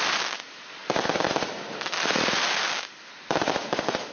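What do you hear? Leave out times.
Lesli Kruitbuffel consumer firework cake firing shots that burst overhead.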